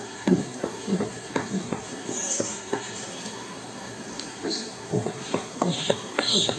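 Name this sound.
colouring pencil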